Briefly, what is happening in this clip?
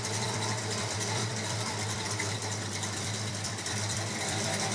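1964 Dodge 330's 440 cubic-inch big-block V8 running at low speed, the car moving slowly close by. The engine's deep, steady note grows gradually louder as the car comes near.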